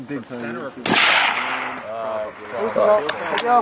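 A single bolt-action sniper rifle shot about a second in: a sharp crack with an echo that dies away over about a second. Near the end come sharp metallic clicks as the bolt is worked to chamber the next round.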